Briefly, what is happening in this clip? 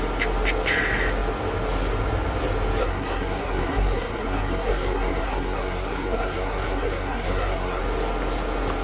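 Pencil sketching on paper: many quick, short scratching strokes, with a faint steady hum underneath.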